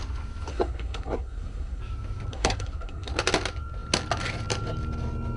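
Scattered knocks and clicks over a steady low hum, with a faint high steady tone through most of it; a sharp knock right at the start is the loudest.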